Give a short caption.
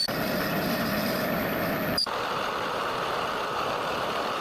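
Harrison metal lathe running and turning steel workpieces, chiefly a steel axle being turned down.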